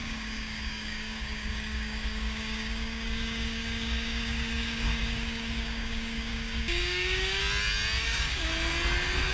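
Yamaha sport bike engine heard from the rider's seat with wind rushing past the helmet: a steady cruising note for about seven seconds, then the revs climb as the throttle opens, drop suddenly on an upshift, and climb again, with the wind growing louder.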